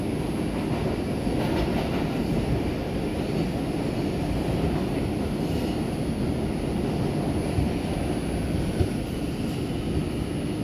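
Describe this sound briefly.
R142 subway car running through the tunnel, heard from inside the car: a steady, loud low rumble of wheels and running gear on the rails.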